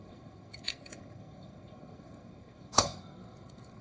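An egg rapped once, sharply, on the rim of a hammered metal mixing bowl about three seconds in, the bowl ringing briefly afterwards. Faint clicks of eggshell in the fingers come about a second in.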